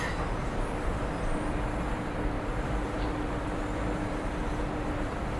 [Zoom H4n Pro] Platform at Mechelen-Nekkerspoel train station.